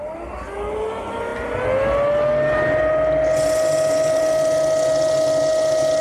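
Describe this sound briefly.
A leaf blower-vacuum, used as a dust extractor, is switched on with a click.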